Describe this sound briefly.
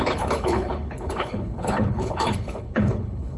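Hand ratchet wrench clicking in short, irregular strokes, with metal clinks, as nuts are run onto the winch-mount bolts.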